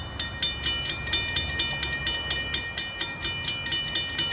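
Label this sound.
crossing bell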